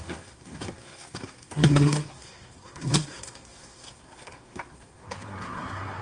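Scattered knocks and clatter of lumber and a pole jack being handled while propping up a wooden arbor, with two louder knocks about two and three seconds in. Near the end it gives way to a steady hiss.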